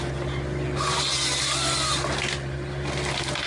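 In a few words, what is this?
harvester head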